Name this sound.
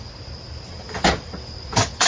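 knocks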